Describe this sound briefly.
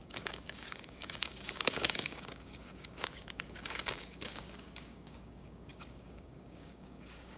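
A trading-card pack wrapper being torn open and crinkled by hand.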